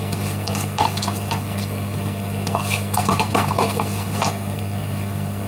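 Scattered light clicks and taps of a utensil against a stainless steel saucepan as quark is scooped into the pan. A few sharper knocks come close together about three seconds in.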